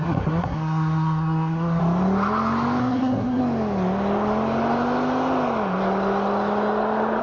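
A car engine bursting into life and then revved: its note climbs and holds high, drops back about halfway through, rises again, falls once more, then climbs and holds.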